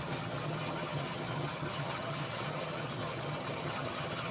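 Jet 20-inch bandsaw running with a carbide-tipped Laguna Resaw King blade, sawing slowly through a dogwood log: a steady low hum under an even hiss.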